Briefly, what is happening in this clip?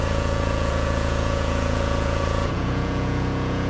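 Pressure washer running steadily: an engine-driven pump with the high hiss of the water jet striking a vinyl fence.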